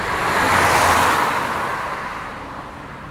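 A rushing whoosh of noise that swells up, peaks about a second in, and fades away over about three seconds.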